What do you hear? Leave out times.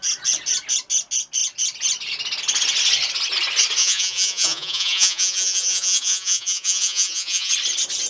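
Budgerigars chirping and chattering without a break, a dense run of high chirps and squawks.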